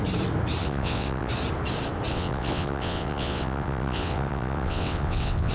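Aerosol spray paint can hissing in quick short bursts, about three a second, with a pause of about a second midway.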